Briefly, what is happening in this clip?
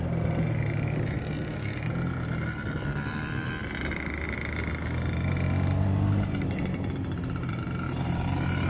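Two-stroke Yamaha YZ dirt bike engines running hard, revving up and falling off again and again through the gears.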